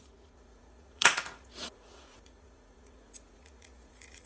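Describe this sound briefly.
A few sharp clicks and knocks from handling a coax cable and a rotary coax stripping tool.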